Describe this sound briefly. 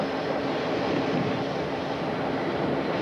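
Diesel locomotive under way, heard from aboard: a steady engine drone mixed with the even rumble and hiss of wheels on rail.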